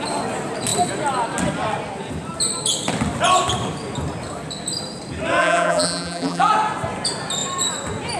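Live basketball play in a school gym: a basketball bouncing on the hardwood court, sneakers squeaking, and players and spectators calling out now and then, all echoing in the hall.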